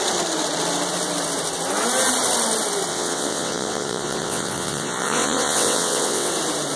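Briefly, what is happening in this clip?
2015 Polaris Rush AXYS 800 Pro-X snowmobile's 800 two-stroke twin engine on its first run: idling.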